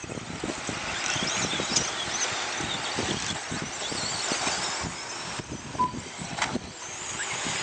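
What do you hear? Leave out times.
1/10-scale nitro RC stadium trucks racing around a dirt track, their small engines whining and revving up and down.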